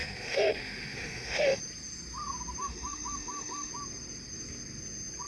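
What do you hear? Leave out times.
Kingfisher nestlings in a tree-hole nest calling.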